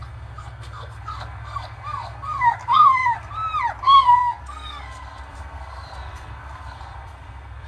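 A Labrador puppy whining, a quick run of about a dozen short high whimpers that each fall in pitch, loudest in the middle of the run, over a steady low hum.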